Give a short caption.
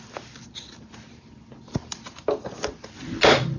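Trading cards and a cardboard hanger box being handled on a tabletop.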